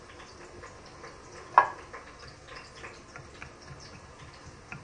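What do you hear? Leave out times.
A metal fork poking and tapping through raw chicken onto a glass plate: scattered small clicks.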